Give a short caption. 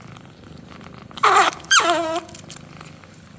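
Cat purring steadily while nursing her young.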